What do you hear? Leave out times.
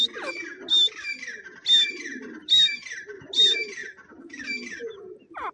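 Grey francolins calling.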